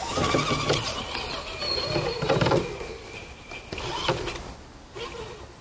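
Axial Honcho RC crawler's small electric motor and geartrain whining faintly, the pitch rising and falling with the throttle as the truck climbs over a mossy stump, with a few sharp knocks from the tyres and suspension.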